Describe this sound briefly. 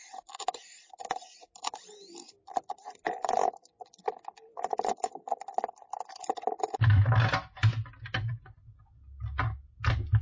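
Irregular clicks, rattles and scrapes of hands handling a screwdriver bit roll and the plastic case of a battery charger.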